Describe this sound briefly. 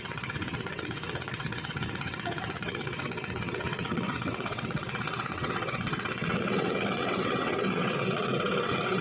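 Small engine running steadily at an even pitch: the generator that powers the fishing lamps over the net.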